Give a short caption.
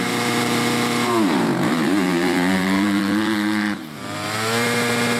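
KTM motocross bike engine.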